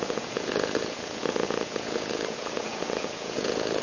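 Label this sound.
cat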